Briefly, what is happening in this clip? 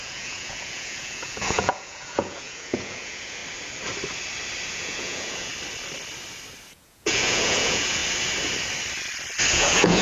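Steady hiss of compressed air around a pneumatic brad nailer.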